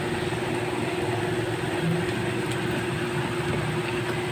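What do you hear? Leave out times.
A steady background hum: a constant mid-pitched drone over an even hiss, like a motor running, with a couple of faint soft knocks.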